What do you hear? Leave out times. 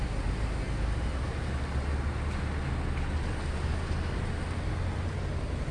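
Steady street traffic on a wet road: an even noise with a low rumble underneath.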